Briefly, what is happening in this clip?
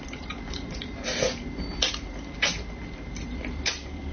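Close-miked eating of spicy braised fish: wet sucking, slurping and chewing as meat is pulled off the bones, in irregular sharp smacks.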